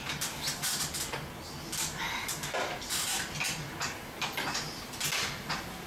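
Irregular small plastic clicks and taps as a toddler's fingers press the buttons and knob on a baby swing's plastic control housing, the sharpest about two and a half and five seconds in.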